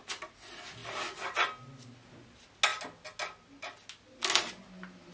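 Knife and hand scraping and rubbing self-adhesive contact paper along the edge of a desktop while trimming it, in several short strokes, the sharpest about two and a half and four seconds in.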